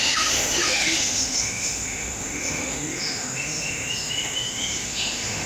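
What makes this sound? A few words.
birds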